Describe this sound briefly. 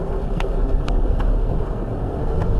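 Mercedes-Benz Citaro G articulated bus's diesel engine idling at standstill: a steady low running sound that swells a little now and then, with a few short sharp clicks.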